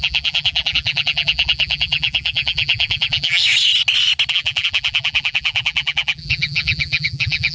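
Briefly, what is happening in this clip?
White-throated kingfisher nestlings in their burrow giving continuous rapid, rasping begging calls, over a low steady hum.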